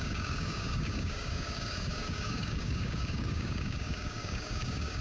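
Motorcycle engine running at a steady pace while riding, with wind rumbling on the microphone.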